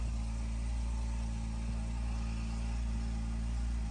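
Porsche GTS sports-car engine idling steadily with the car at a standstill, heard from inside the cabin as a constant low hum.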